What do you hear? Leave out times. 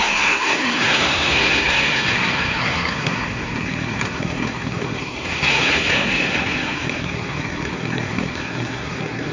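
Small two-stroke sprayer engine idling and revved up and back down.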